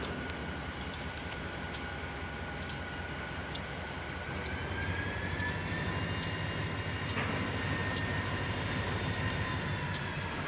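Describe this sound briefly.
Diesel locomotive engine running at yard switching work.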